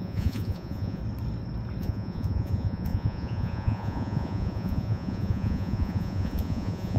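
Crickets trilling, one steady high note, over a low steady hum.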